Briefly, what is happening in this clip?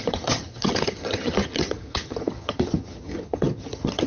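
Paper wrapping and a cardboard box being handled and unwrapped by hand: paper crinkling and rustling, with short tearing sounds and light clicks and taps throughout.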